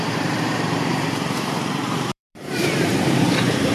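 Steady outdoor background noise, like distant traffic or machinery, that cuts out completely for a moment a little over two seconds in and then resumes.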